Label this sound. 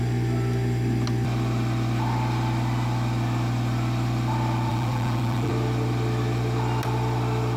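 hot air station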